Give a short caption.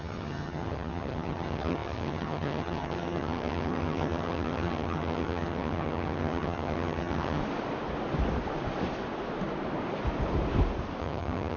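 Rushing whitewater river water, a steady continuous wash, with scattered low thumps of wind buffeting the microphone.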